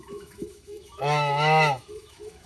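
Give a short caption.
White domestic geese honking repeatedly, loud harsh calls coming singly and in clusters.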